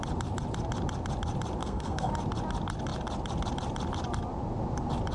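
Fire steel (ferro rod) struck over and over with a striker, a quick run of sharp scraping strikes that throw sparks into wood-shaving tinder, easing off briefly about four seconds in. Under it, the steady rush of a river over rocks.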